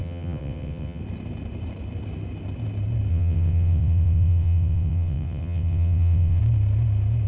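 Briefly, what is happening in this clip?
Dark ambient drone.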